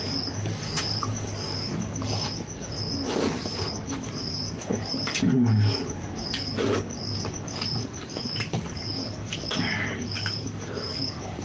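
A cricket chirping steadily in the background, a high chirp repeating evenly at roughly three every two seconds. A few sharp clicks and soft handling noises from eating by hand sound over it, with a short low sound about five seconds in.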